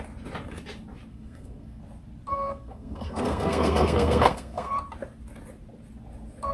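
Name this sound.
sewing machine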